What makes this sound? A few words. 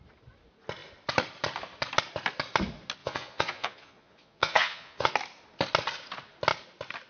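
paintball marker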